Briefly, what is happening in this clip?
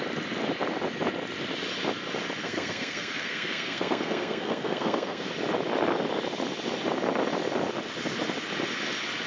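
John Deere 9460R four-wheel-drive tractor's engine running steadily under load as it pulls a loaded Bunning tri-axle manure spreader, with a faint high whine above the engine noise.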